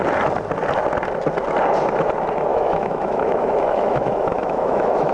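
Skateboard wheels rolling on pavement, a steady rumble broken by frequent sharp clicks and clacks.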